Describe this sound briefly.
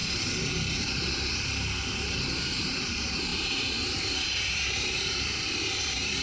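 Electric dual-action polisher running steadily with its foam pad on a car's hood, spreading all-in-one compound across the paint.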